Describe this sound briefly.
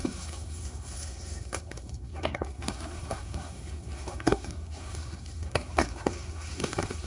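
Hands crushing and crumbling soft chalky blocks into loose powder: a steady gritty rustle broken by sharp crunches and snaps, a few of them much louder than the rest, over a faint low hum.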